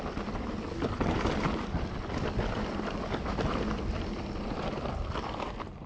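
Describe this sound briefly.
Mountain bike riding over a rough, wet trail: steady tyre noise with many small knocks and rattles from the bike as it hits bumps, rising and falling with speed.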